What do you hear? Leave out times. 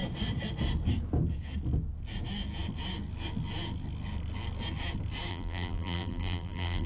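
Big-game fishing reel making a fast rasping, clicking buzz under the pull of a large bluefin tuna on the line.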